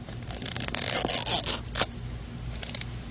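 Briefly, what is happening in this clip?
Paper wrapper being torn and peeled off a plastic toy capsule in short rustling tears, with a few sharp clicks from the plastic case being handled.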